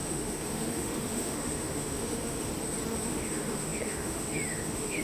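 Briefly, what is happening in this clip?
Crickets trilling steadily, a faint high-pitched drone over a low hum.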